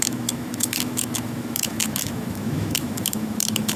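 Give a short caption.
Antler pressure flaker pushing small flakes off the edge of an agatized coral Clovis point held in a leather pad: a long series of sharp, irregular clicks as flakes pop off, with some softer scraping and rustling of the hands and pad in between.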